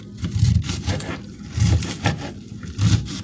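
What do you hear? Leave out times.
Kitchen knife chopping cabbage on a wooden cutting board.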